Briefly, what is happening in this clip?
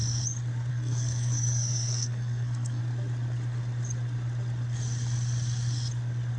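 Metal lathe running with a steady low motor hum while turning a small metal part.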